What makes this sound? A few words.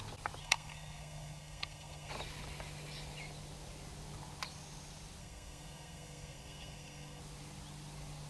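kayak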